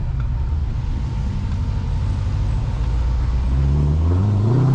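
Corvette C6's supercharged LS3 V8, heard inside the cabin, rumbling low and steady, then revving up with a rising pitch about three and a half seconds in as it accelerates.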